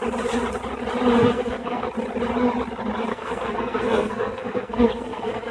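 A swarm of honey bees buzzing at close range as it clusters on a swarm trap: a steady hum that swells and fades a little.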